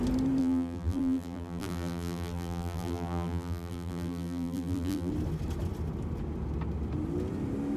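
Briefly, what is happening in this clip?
2009 Porsche Cayman's flat-six engine heard from inside the cabin, driven hard from a standing start: its pitch climbs and falls again and again as the car accelerates and lifts between corners. A steady rush of noise runs underneath.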